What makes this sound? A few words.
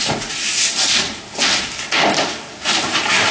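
movement noises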